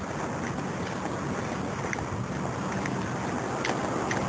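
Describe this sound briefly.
Wind rumbling on a handheld camera's microphone while walking along a street, over a steady low hum, with a few faint clicks scattered through.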